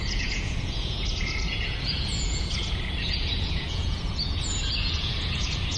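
Forest ambience: short high bird chirps every second or so over a steady, faint background hiss.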